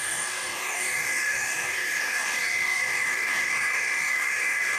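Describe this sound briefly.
Bosch angle grinder's cut-off disc cutting into the metal of a 3-inch vise, fed by a CNC router under running water. It runs with a high whine.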